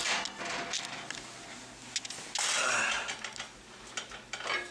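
Clicks and knocks of a glass-lidded casserole dish and the metal oven rack as the dish is slid out of the oven and set on the stovetop. One louder knock comes about two and a half seconds in.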